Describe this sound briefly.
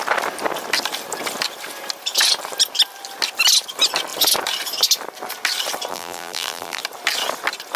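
Canoe paddle dipping and pulling through the water beside a plastic canoe: many short, irregular splashes and drips.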